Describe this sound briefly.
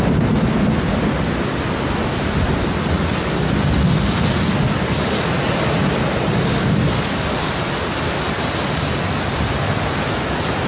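Heavy rain pouring down on pavement and parked cars, a steady hiss.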